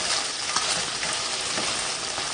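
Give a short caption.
Chicken pieces sizzling steadily in hot cooking oil in a nonstick skillet, stirred and turned with a spatula that gives a few short clicks and scrapes against the pan.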